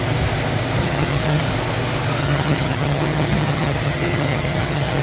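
4WD electric RC buggies with 13.5-turn brushless motors racing on carpet: thin high motor and drivetrain whines that rise and fall as the cars accelerate and brake, over a steady low hum.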